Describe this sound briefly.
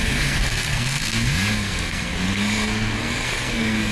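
Jet ski engine running at speed, with the hiss of water spray and wind.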